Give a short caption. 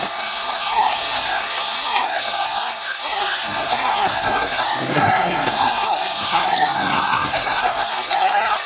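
A loud, continuous crowd of many voices shouting and cheering at once: spectators and coaches urging tug-of-war teams on during a pull.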